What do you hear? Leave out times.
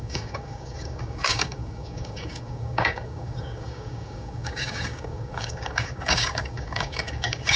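Scattered small clicks and knocks of craft supplies being handled on a work table, including a stamp ink pad's plastic lid being closed, over a steady low hum.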